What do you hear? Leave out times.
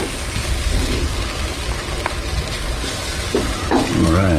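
Bean filling sizzling steadily in a frying pan, with a utensil stirring it and knocking and scraping against the pan several times to keep it from sticking.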